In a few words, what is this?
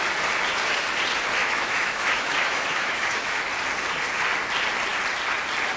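audience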